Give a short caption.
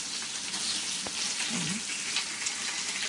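Marinated anchovies sizzling steadily in shallow oil on an iron tawa, with a spatula turning them in the pan.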